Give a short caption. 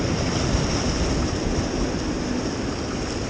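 Sea surf washing and breaking against the rocks of a jetty, with wind rushing over the microphone.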